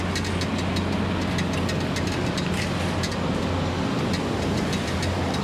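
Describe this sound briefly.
Bicycle ridden over a rough, potholed dirt road: a continuous rattle and rumble with many small knocks from the bike and its basket, over a steady low hum.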